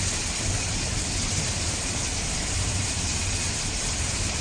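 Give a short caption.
Steady background hiss with a low hum beneath it, unchanging throughout, with no distinct chewing, knocks or calls standing out.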